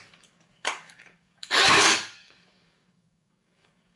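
Cordless 18-gauge brad nailer firing a 50 mm finishing nail into a wooden block: one sharp shot about two seconds in, preceded by a light click about a second in.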